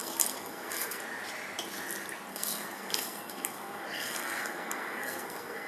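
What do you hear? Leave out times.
Wet eating sounds: fingers squishing and kneading rice with mashed prawn on a steel plate, and chewing with mouth smacks, dotted with many sharp little clicks.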